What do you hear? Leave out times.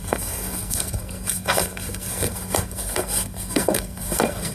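Cardboard box and plastic packaging being handled: irregular rustling, crinkling and small taps, with a few sharper clicks scattered through, over a faint steady low hum.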